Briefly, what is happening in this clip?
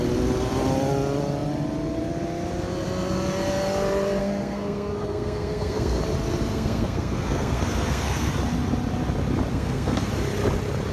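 Motorcycles riding at road speed, engines running under heavy wind noise on the microphone.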